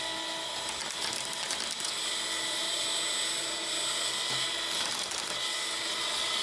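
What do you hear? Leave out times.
AmazonBasics 12-sheet cross-cut paper shredder's motor starting with a rising whine and running as it shreds a five-sheet stack.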